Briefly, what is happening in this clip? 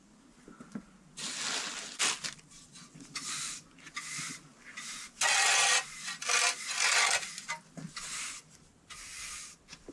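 Irregular bursts of rustling, tearing handling noise.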